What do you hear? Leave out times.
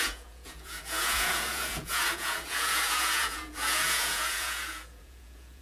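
Steel drywall knife scraping lightly over dried joint compound on a metal corner bead, knocking down the high spots and ridges with quick repeated strokes in several bursts.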